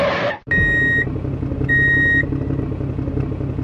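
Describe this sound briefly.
Steady engine running sound for a toy tractor.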